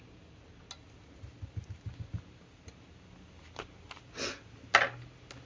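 Desk handling noise: a click, a quick run of soft low knocks, then a few light clicks and two short brushing swishes as a paper planner and other things on the desk are moved about.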